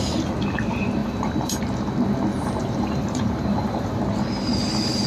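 Thick fish curry simmering and bubbling in a pan as a wooden spatula stirs through it, with a few small sharp clicks.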